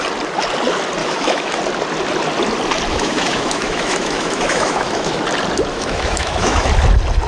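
Sea swell washing and lapping over shoreline rocks, a steady splashing hiss, with a brief low rumble near the end.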